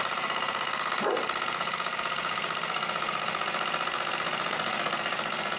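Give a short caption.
Mamod SE2A toy steam engine running on steam, its oscillating cylinder chuffing in a rapid, even beat; the piston is worn, though the cleared exhaust now lets it run.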